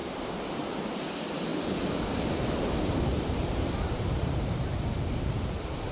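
Small waves breaking and washing up a sandy beach, the surf swelling louder about one and a half seconds in and easing near the end, with wind rumbling on the microphone.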